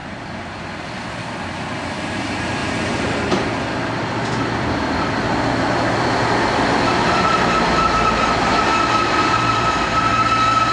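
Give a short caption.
Plasser & Theurer track tamper's diesel engine and wheels on the rails, growing louder as it approaches and passes.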